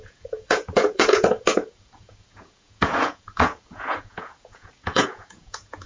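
Hands pressing and patting slime on a plastic tray: soft sticky squelches and sharp little smacks. A cluster comes about a second in, more around three seconds, and one near five seconds.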